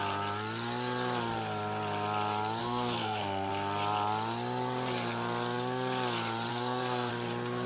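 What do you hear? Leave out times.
Engine-powered grass cutter running at working speed.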